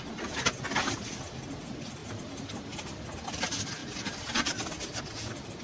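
Handling noise from paper and a cardboard box: short rustles and clicks as the folded paper manual is moved and set down. A second cluster comes about three and a half to four and a half seconds in, as the hand reaches into the box's plastic tray.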